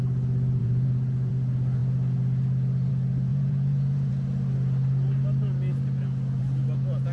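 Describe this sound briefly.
A motor vehicle engine running steadily, a loud low hum that holds one pitch throughout.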